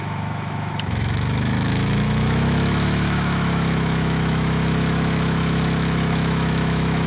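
Honda EU2000i inverter generator's single-cylinder four-stroke engine revving up as a 1,500-watt heat gun load is switched on with a click about a second in. The engine climbs in pitch over a second or two out of its eco-mode idle, then holds steady at the higher speed under load.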